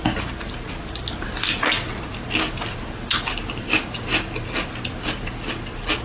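Mouth sounds of chewing chicken: scattered soft, wet clicks and smacks, the sharpest about three and a half seconds in.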